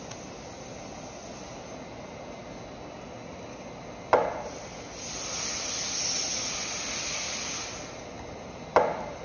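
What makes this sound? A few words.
milling machine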